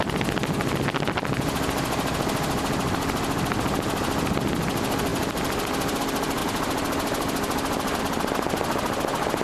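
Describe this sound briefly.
Steady loud rushing and buffeting of wind and highway traffic on an interstate bridge, with a faint steady hum underneath.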